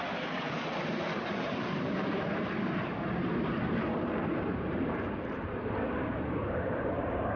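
Two EAV-8B+ Harrier II jets flying past in formation, their Rolls-Royce Pegasus turbofans giving loud, steady jet noise. The hiss dulls gradually as the pair bank away.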